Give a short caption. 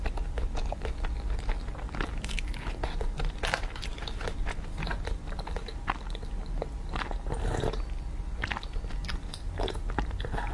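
Close-miked eating: a person biting and chewing a soft tiger skin cake roll, with many small wet mouth clicks and smacks.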